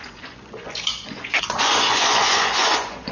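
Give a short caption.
Eating at close range: wooden chopsticks clicking and scraping against a stainless steel bowl as rice is shoveled into the mouth.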